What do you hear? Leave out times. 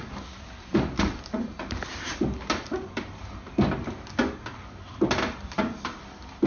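NordicTrack SpaceSaver elliptical in use.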